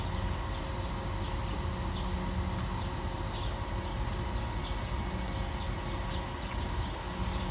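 Steady outdoor background at a waterside pier: a low rumble with a faint constant hum, and frequent short high chirps, two or three a second, with an occasional click.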